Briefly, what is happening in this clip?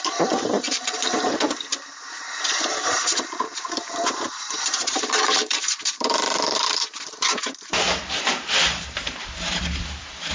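Metal clinks, taps and scrapes of steel parts being handled and fitted: a steel shaft and pinion gear pushed through bearing blocks on a steel plate frame beside a toothed rack.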